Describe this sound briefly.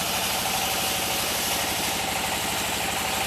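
Sawmill machinery running steadily: an even, engine-like drone at a constant level.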